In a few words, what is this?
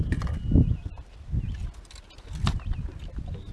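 wind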